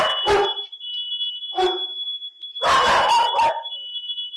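A dog barking loudly in short bursts: two barks at the start, one at about two seconds, a quick run of barks around three seconds and another near the end. Under the barks a smoke alarm sounds a steady, high-pitched tone, set off by smoke from a fire in the kitchen.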